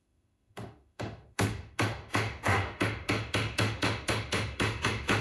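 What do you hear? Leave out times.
Hammer driving small nails into the back panel of a flat-pack wardrobe cabinet.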